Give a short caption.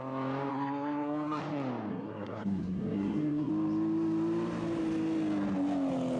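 Rally car engines at high revs, pitch climbing and dropping again and again with the gear changes as cars pass one after another.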